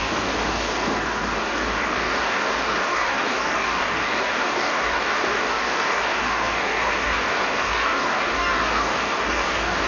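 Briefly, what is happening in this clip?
A boat's engine running steadily, heard on board, under a constant rushing noise.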